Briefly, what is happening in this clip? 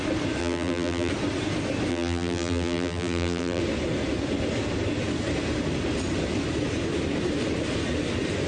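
Freight train cars rolling past: a steady loud rumble of steel wheels on the rails, with scattered sharp clicks as the wheels cross rail joints.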